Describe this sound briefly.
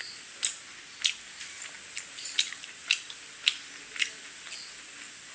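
A person chewing close to the microphone.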